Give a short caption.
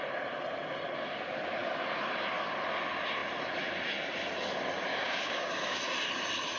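Twin-engine Bombardier Dash 8 turboprop landing, its engines and propellers droning.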